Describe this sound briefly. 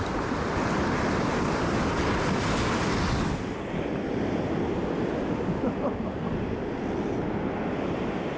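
Ocean surf breaking and washing over a rock platform, with wind buffeting the microphone.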